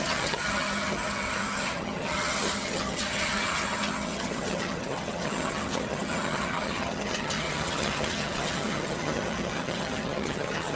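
Steady, loud drone of engines and machinery with a constant low hum and a few scattered knocks, from cargo being unloaded onto a truck.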